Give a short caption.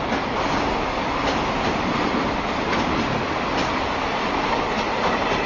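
Diesel train passing at speed, its wheels clattering over the rail joints.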